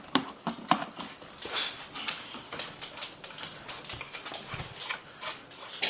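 Scattered light clicks and taps of handling: a dog nosing about at a cardboard box, then the clear vacuum hose being pushed onto the freeze dryer's vacuum pump fitting.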